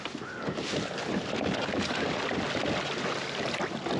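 Water splashing and sloshing around a fishing kayak, with irregular light knocks against the hull, the loudest near the end.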